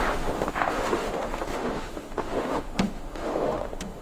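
Footsteps crunching on packed snow, with a single sharp click about three seconds in.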